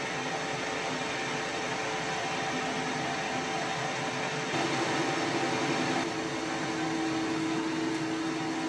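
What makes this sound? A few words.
machine tool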